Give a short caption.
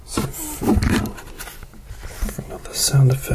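Close-miked handling noise as art supplies are picked up and moved about, with several sharp knocks and clicks, and soft breathy whispering between them.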